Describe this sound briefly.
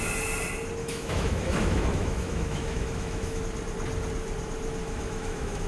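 Interior of an ex-Tokyo Marunouchi Line subway car in motion.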